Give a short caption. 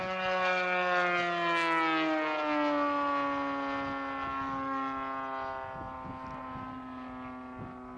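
The MT-57 engine of a large radio-control P-51 Mustang model, turning a 21.5 x 10 carbon-fibre propeller, running steadily in flight through loops. Its pitch and loudness rise and fall as the plane circles.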